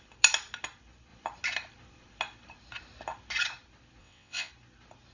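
Metal fork stirring dry flour mix and salt in a ceramic bowl: irregular scrapes and clinks of the tines against the bowl, about a dozen short strokes.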